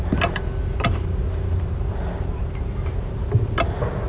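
A playground balance disc giving a few sharp clicks and knocks as someone stands on it and shifts weight: a quick pair near the start, another about a second in, then a dull knock and a click near the end, over a steady low rumble.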